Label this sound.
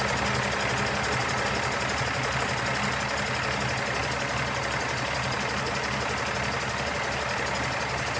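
diesel engine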